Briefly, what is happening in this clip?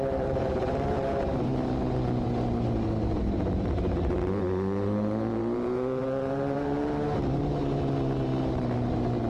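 Sportbike engine heard from on board, loud and close, its revs rising and falling several times as it picks its way through traffic.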